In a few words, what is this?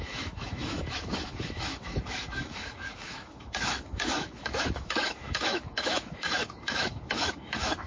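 hoof rasp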